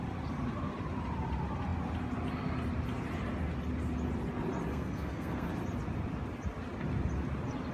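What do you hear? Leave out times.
Steady city background noise with the low hum of distant traffic.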